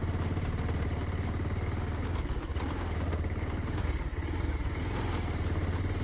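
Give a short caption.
Motorcycle engine running steadily at low speed while the bike rides over a rough cobblestone track, with scattered knocks and rattles from the stones.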